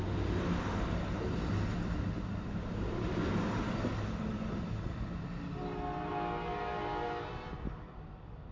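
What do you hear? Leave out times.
Amtrak Pacific Surfliner bilevel passenger cars rolling past close by as the train departs.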